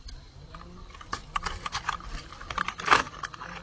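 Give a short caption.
Light clicking and rattling of split bamboo sticks and grilled corn cobs being handled and fitted together, with scattered irregular knocks.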